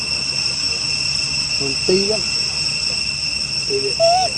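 Steady insect chorus, a constant high whine at several pitches. Two short calls that rise and fall cut in over it, about two and four seconds in.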